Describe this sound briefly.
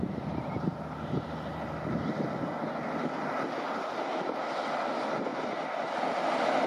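Road trains passing on a highway.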